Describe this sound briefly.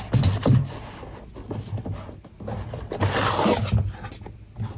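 PC parts being unboxed by hand on a wooden desk: cardboard boxes and packaging scraping and rustling, with thunks as items are set down, in an irregular string of separate handling noises.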